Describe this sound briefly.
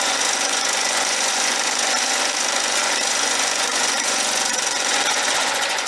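John Deere STX30 lawn tractor's small gasoline engine running at a steady speed.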